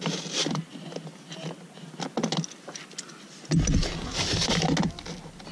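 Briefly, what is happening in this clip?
Small metallic clicks and rattles of a 10 mm socket being turned by hand to unscrew the accelerator pedal's mounting bolt.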